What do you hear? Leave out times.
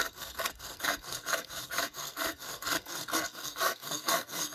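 Hand sawing through a wooden board with a rope-tensioned wooden frame saw: quick, even back-and-forth strokes of the blade in the wood.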